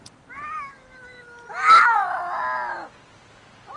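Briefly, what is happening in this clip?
Two stray cats yowling at each other in a standoff over food.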